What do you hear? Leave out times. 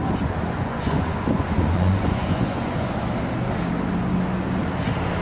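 Outdoor roadside noise.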